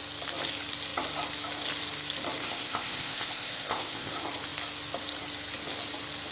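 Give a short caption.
Freshly added chopped onions sizzling in hot oil in a kadai, a steady hiss as they begin to fry.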